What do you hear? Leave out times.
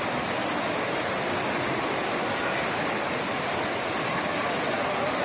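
Steady splashing of a multi-jet indoor fountain, its water jets shooting up and falling back into the pool.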